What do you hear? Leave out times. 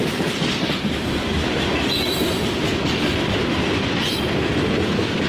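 Freight train of covered hopper and tank cars rolling steadily past: a continuous rumble and clatter of steel wheels on the rails.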